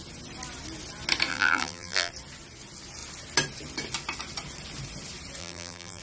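Chopped garlic and onion sizzling in hot oil in a metal wok, with a few sharp clinks and a scrape of a utensil against the pan about one to one and a half seconds in and again around three and a half seconds in.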